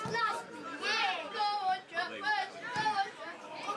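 Spectators' voices close by, several people talking over one another, with high-pitched children's voices among them.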